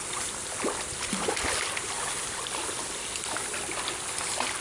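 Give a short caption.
Pool water splashing and trickling as penguins swim and paddle at the surface, over a faint steady hum.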